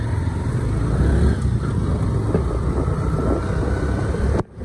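Motorcycle running along the road with a steady low rumble of engine and wind on the microphone. The sound drops out abruptly for a moment near the end.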